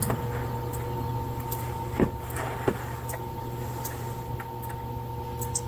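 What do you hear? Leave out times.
A steady low hum with a faint high tone over it, and scattered sharp ticks and clicks.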